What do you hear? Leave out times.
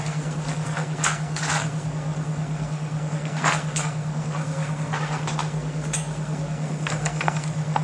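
A steady low hum from the electric cooktop, with scattered faint clicks and crackles from the butter-and-flour roux cooking in a stainless saucepan.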